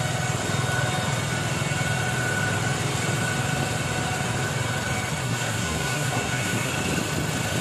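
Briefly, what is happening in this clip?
Steady low rumble of a motor vehicle running.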